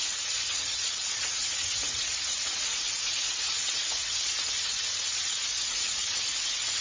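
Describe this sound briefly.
Chicken skewers frying in hot oil in a frying pan, a steady unbroken sizzle.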